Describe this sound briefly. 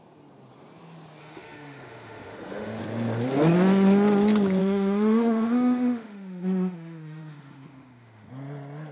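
Rally car engine at full throttle as the car approaches.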